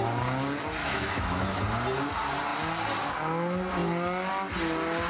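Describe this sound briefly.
Westfield sports car's engine revving hard, its pitch rising and falling over and over as it is driven around a tight cone course, with tyres squealing as the car slides through the turns.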